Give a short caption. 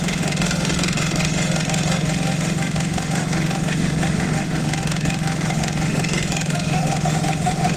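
Small two-wheel tractor's engine running steadily under way, heard close up from the driver's seat.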